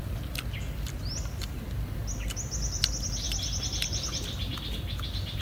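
Birds singing outdoors: a short rising call, then two rapid trills that overlap, one high and one lower, which runs on to the end. Scattered soft clicks and a steady low background hum of the open air run underneath.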